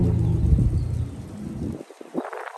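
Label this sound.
rumble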